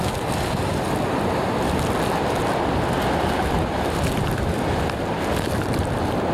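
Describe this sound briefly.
Storm wind blowing hard across the microphone, mixed with lake waves crashing against a concrete seawall and spray blowing over it: a steady loud rush that swells now and then.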